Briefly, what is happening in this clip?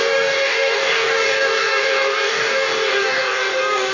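Steam locomotive's chime whistle blowing three long blasts, several notes sounding together.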